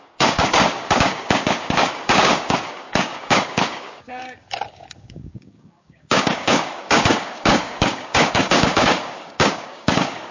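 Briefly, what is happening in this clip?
Several M18 9mm pistols firing at once from a firing line.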